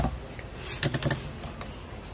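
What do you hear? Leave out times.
Typing on a MacBook laptop keyboard: runs of quick key clicks in short bursts, with pauses between them.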